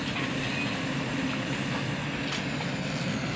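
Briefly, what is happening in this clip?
Sumitomo SH300 hydraulic excavator's diesel engine running steadily under load as it digs and swings soil into a dump truck, with a few sharp knocks and thuds of the bucket and soil.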